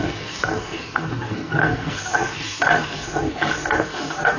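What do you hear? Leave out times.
Slotted metal spatula scraping and clinking against a metal wok as a thick chili paste is stirred, in irregular strokes with a ringing metallic tone.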